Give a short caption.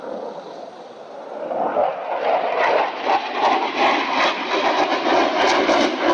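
Fighter jet flying past.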